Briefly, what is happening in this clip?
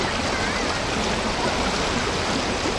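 Steady rush of flowing water, high and fast after heavy rain.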